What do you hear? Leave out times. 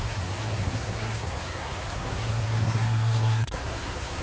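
Heavy rain falling on trees and foliage, a steady even hiss.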